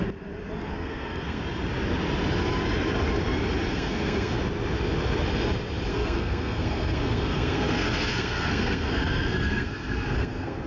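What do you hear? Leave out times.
Airbus A330-300 jet airliner's engines at takeoff power as it accelerates down the runway.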